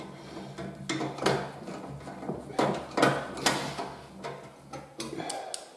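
Irregular clicks and light knocks of small bolts and a hand screwdriver being fitted and turned into the metal brackets of a pull-out bin frame.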